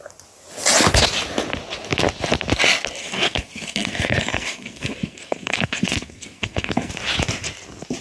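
Close, irregular rustling, scratching and sharp clicks, starting about half a second in. These are the sounds of a small dog being petted by hand and moving about on the floor, with the phone being handled near the microphone.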